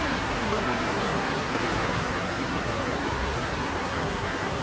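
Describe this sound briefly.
A steady, even hiss of noise that starts and stops abruptly.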